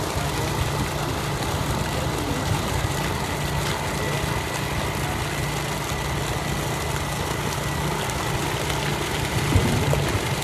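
Truck-mounted water pump unit running steadily: a constant low hum with a faint high whine over it. A couple of light knocks near the end.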